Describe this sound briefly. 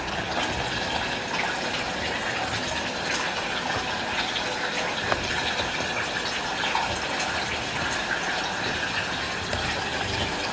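Water in a koi pond splashing and trickling, with many small crackles.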